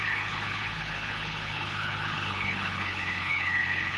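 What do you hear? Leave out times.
Farm tractor's diesel engine running steadily, with voices of people in the background.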